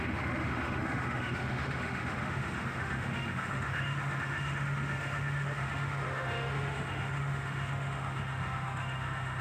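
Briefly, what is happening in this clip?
Kubota DC-70 combine harvester's diesel engine running steadily as the tracked machine crawls down aluminium ladder ramps.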